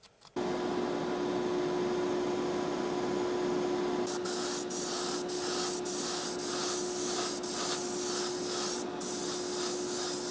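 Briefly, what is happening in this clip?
Light ticks of a stir stick in a plastic cup of airbrush paint.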